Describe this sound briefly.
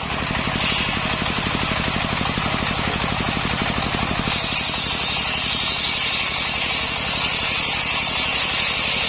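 Table-mounted circular saw ripping sengon (albizia) planks lengthwise, the blade running continuously through the wood.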